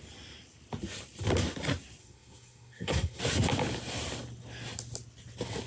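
Rustling and handling noises with a few soft thumps as stuffed toys are picked up and put into a box, in three short bursts.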